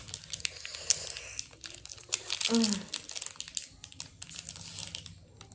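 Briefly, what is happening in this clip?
Plastic ice cream bar wrapper crinkling and tearing as it is pulled open by hand, in irregular crackles.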